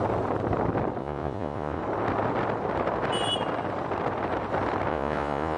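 Wind buffeting the microphone over the low, steady hum of a moving vehicle's engine and road noise, with a brief high tone about three and a half seconds in.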